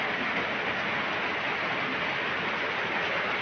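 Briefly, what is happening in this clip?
Heavy rain and flowing water.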